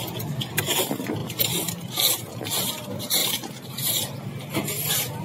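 Footsteps scuffing on pavement at a walking pace, about one step a second, over a faint steady low hum.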